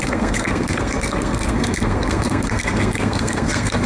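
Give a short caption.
A small dog lapping and chewing a thick green smoothie from a glass: faint, quick, irregular wet mouth clicks and smacks.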